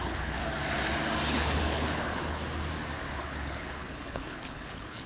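A car driving past, its engine and tyre noise swelling to a peak about one and a half seconds in and then fading away, with a few light clicks near the end.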